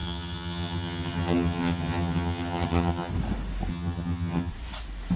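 A large vehicle engine running steadily, a low pulsing rumble, with a few scattered clicks and knocks.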